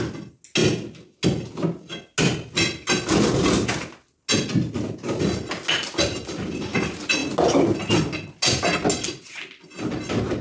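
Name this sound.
steel bar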